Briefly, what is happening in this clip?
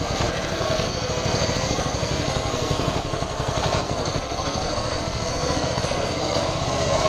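Ducati Scrambler Sixty2's 400 cc air-cooled L-twin engine running while under way, with wind rushing over the microphone.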